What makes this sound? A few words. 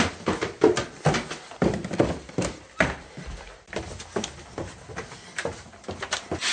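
footsteps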